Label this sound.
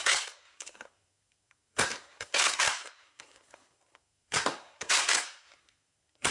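toy dart blaster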